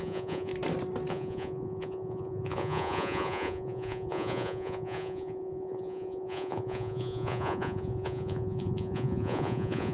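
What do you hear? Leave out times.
A cardboard parcel being opened with a snap-off utility knife: scattered clicks and knocks as the blade and box are handled.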